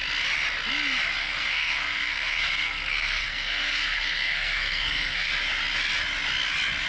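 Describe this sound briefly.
A colony of silver gulls calling all at once: a dense, steady din of overlapping gull cries, with a faint low hum underneath.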